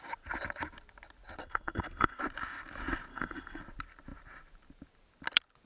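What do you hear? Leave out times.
Water sloshing and gurgling around a camera held under the lake surface, with scattered sharp clicks and knocks of the camera against the dock.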